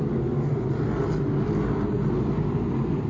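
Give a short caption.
A pack of BriSCA F1 stock cars racing, their V8 engines making a continuous loud din whose pitch rises and falls as the cars accelerate and slow through the bends.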